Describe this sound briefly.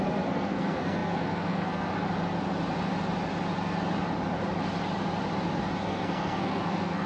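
Motor vehicle driving, with the engine's steady low drone over road noise.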